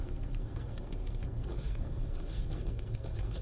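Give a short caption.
Pen writing on paper: short, faint, scratchy strokes coming in irregular bunches, over a steady low hum.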